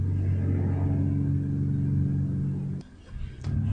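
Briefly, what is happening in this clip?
Motorbike engine running steadily in one spot.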